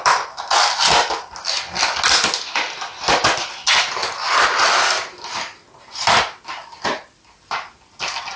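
Handling and unboxing packaging: a cardboard toy box being turned and opened and a clear plastic blister tray slid out, with irregular rustling, crinkling and clicks that thin out near the end.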